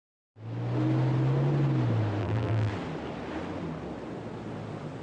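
Starting about half a second in, a small skiff's outboard motor runs at speed through surf, its pitch rising slightly, then dropping and fading out about three seconds in, over a loud rush of foaming water. The water noise carries on steadily after the motor drops away.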